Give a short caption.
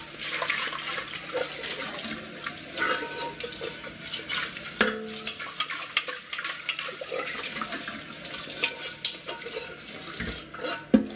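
Tap water running into a stainless steel sink as a stainless steel Instant Pot inner pot is rinsed and water is poured out of it, with several short knocks of the pot against the sink.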